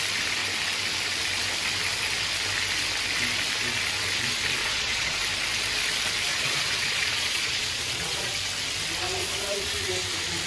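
Chicken kebab skewers deep-frying in hot oil in a kazan: a steady, even sizzle with no breaks.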